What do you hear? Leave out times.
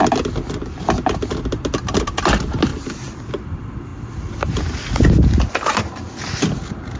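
Irregular clicks, knocks and scrapes of hands handling the centre-console controls of a 1999 Lexus LX470, over a low steady rumble.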